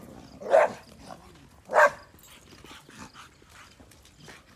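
Gull Terr dog barking: three short, loud barks in the first two seconds, then quiet.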